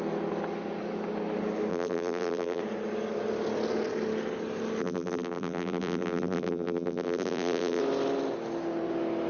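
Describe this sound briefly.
Several racing Porsche 911 flat-six engines running together as a pack of cars drives past and away on track.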